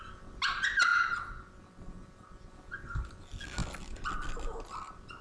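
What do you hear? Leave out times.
A Boston Terrier whining and whimpering in short high-pitched calls, pestering another dog for its treat.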